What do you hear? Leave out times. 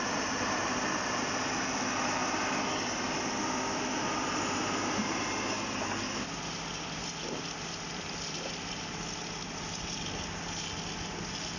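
Engine of an SQRS/PQRS track-relaying portal gantry running steadily with a constant hum.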